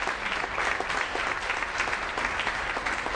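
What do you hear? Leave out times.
Sustained applause from a concert audience, with the choir members and conductor on stage clapping along, a dense, steady wash of hand claps.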